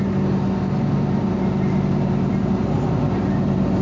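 Mercedes-Benz Citaro C2 city bus's rear-mounted engine idling steadily while the bus stands at a stop, a constant low hum with no revving.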